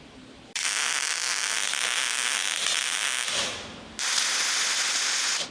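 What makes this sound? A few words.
angle grinder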